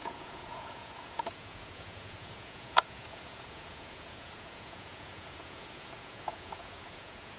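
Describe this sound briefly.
Steady high-pitched insect drone.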